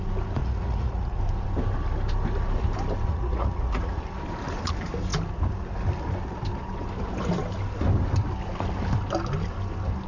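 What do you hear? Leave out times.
Boat's engine idling with a steady low hum, under wind on the microphone and water noise, with a few sharp clicks.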